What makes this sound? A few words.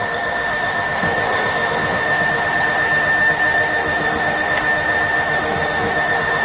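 diesel locomotive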